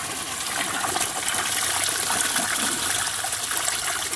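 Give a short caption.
A 1955 Universal-Rundle toilet flushing a sago palm cone down.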